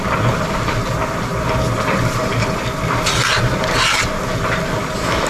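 A pen drawing a line on wooden boards along a scrap-wood straightedge: two short strokes a little past halfway, then a brief click near the end.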